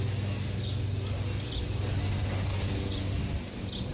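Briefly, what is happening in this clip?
Cessna 208B Grand Caravan's single Pratt & Whitney PT6A turboprop passing high overhead.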